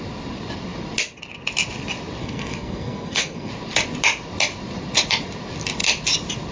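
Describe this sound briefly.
Scissors snipping through thin blue plastic in short, irregular cuts.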